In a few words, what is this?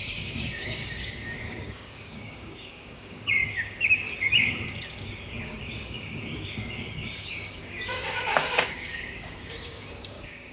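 bird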